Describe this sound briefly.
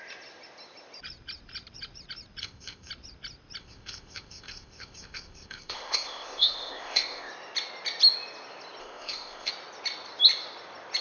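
Great spotted woodpecker nestlings begging from inside the nest hole: a rapid, continuous chatter of high ticking notes.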